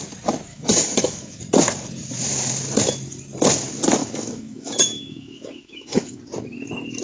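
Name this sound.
harvesting chisel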